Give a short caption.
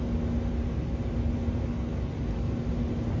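Cabin noise of an Airbus A319 climbing after takeoff, heard from a window seat beside the engine: a steady jet-engine drone and airflow rush with a steady low hum.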